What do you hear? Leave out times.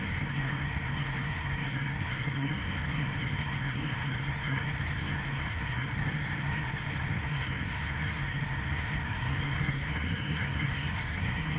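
Light aircraft engine and propeller running steadily under power during the takeoff roll and climb-out.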